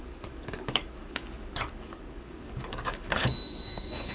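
A few light clicks from handling the multimeter and its leads, then about three seconds in the KAIWEETS KM601 multimeter's continuity buzzer starts a steady high-pitched beep and holds it. The meter is in continuity mode and sensing a low resistance across its leads.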